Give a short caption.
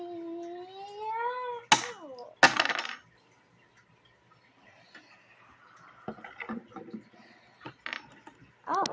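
A child's voice imitating a toy plane's engine.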